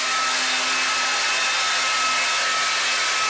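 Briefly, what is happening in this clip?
Corded electric leaf blower running steadily at one speed: a continuous rush of air with a steady motor hum.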